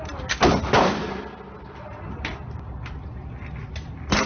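Four suppressed 9mm pistol shots from a SIG Sauer P320 with a Surefire Ryder suppressor, in two quick pairs: one pair about a second in, the other near the end. Each shot is a sharp crack with a ringing tail. The last shot leaves the pistol jammed with a stovepipe, a failure to feed.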